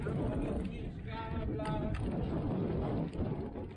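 Mountain bike rattling and rumbling over rough, stony ground, with wind buffeting the microphone. A person's voice calls out briefly in the middle.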